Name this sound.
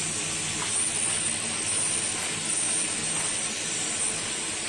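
hiss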